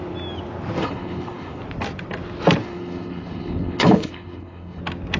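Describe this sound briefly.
Scattered sharp knocks and clicks of lumber and a corded power tool being handled.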